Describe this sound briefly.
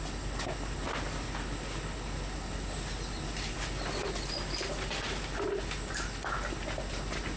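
Leaves rustling and twigs and fruit stems snapping as fruit is picked by hand in a tree.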